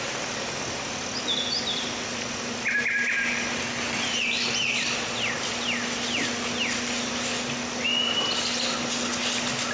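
Woodland songbirds calling: scattered chirps and whistles, with a run of quick downward-sweeping notes in the middle, over a faint steady low hum.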